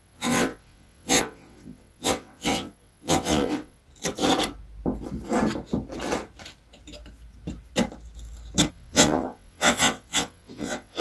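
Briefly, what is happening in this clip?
Raw potato scraped in short, uneven back-and-forth strokes across a homemade slicer fitted with an old snap-off utility-knife blade, each stroke a brief rasp as a slice is cut.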